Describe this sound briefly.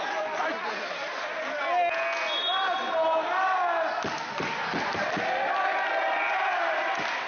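Gym crowd of spectators talking and shouting over one another, with a basketball bouncing on the wooden court and occasional sharp thuds.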